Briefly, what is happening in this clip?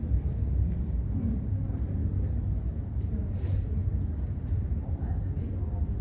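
Airport terminal background: a steady low rumble with distant, indistinct voices and a few faint clicks.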